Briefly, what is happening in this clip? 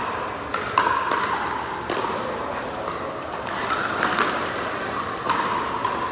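Pickleball paddles striking the hollow plastic ball during a doubles rally: sharp pops at uneven intervals. Further pops and players' voices from neighbouring courts echo in a large indoor hall.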